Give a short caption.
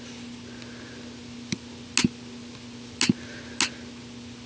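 Computer mouse clicks.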